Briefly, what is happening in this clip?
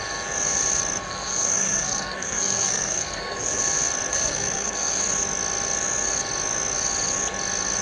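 Night chorus of calling animals.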